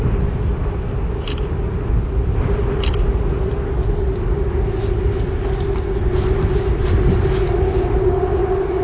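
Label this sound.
wind noise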